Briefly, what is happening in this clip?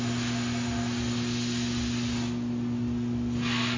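Sandblast cabinet blasting a cast bronze sculpture: a steady hiss of abrasive blasting over a steady motor hum, cleaning the bronze surface to prepare it for patina.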